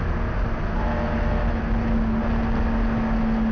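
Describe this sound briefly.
Spec E30 BMW race car's engine at racing speed, heard from inside the cockpit, its pitch climbing under acceleration and dropping several times for shifts and corners.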